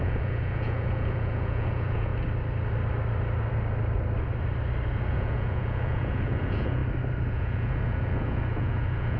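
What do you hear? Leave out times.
Motorbike being ridden along a road: steady engine and road noise under a heavy continuous low rumble.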